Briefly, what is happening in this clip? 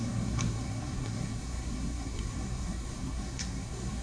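Small clicks and taps of hands handling a laptop motherboard on a workbench.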